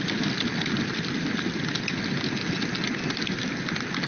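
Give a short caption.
Cardboard box burning, the flames giving off scattered sharp crackles and pops over a soft steady rush.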